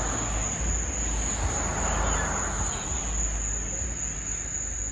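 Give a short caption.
Crickets trilling in a steady high, unbroken tone over a low rumble.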